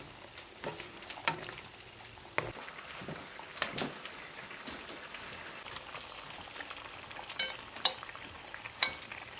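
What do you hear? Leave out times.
Tomato mixture for menemen simmering faintly in a frying pan, with soft bubbling and popping, while beaten eggs are poured and spooned in. Scattered sharp clicks run through it.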